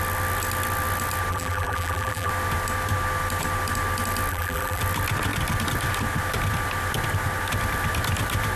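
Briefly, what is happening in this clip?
Typing on a computer keyboard.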